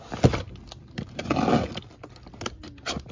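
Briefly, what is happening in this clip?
Cardboard case of Hot Wheels cars being picked up and handled: a few sharp knocks and scrapes of cardboard.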